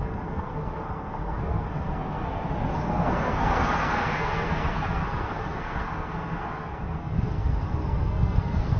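A car passing close by, its noise swelling and fading about three and a half seconds in. Under it runs a steady low rumble of wind and road noise from riding an e-bike.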